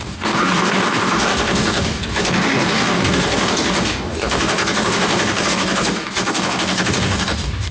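Dense, rapid rattling like automatic gunfire, in runs of about two seconds broken by short gaps, easing off near the end.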